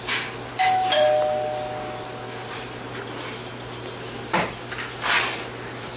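Two-note ding-dong doorbell chime: a higher note then a lower one, ringing out for about a second and a half. A sharp knock comes about four and a half seconds in.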